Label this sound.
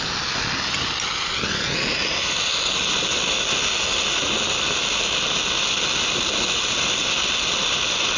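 torch, hammer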